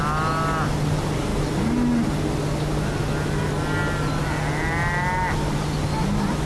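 Cattle calling: cows and calves mooing and bawling in separate calls, several high and drawn out, with a short low moo about one and a half seconds in. A steady low hum runs underneath.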